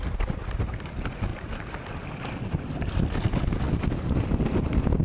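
Wind buffeting the microphone: a low, gusty rumble that grows louder over the last two seconds or so.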